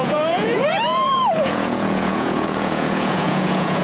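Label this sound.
race car engine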